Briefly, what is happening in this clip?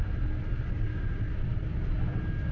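Avanti West Coast express train running at speed, heard from inside the carriage: a steady low rumble with a faint steady hum over it.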